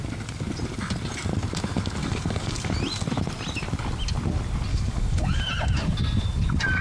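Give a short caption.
Horses' hoofbeats on a dirt arena, growing louder as the horses come closer.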